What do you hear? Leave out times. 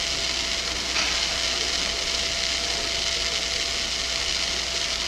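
Steady hiss of a covert body-wire tape recording played back in a pause between lines.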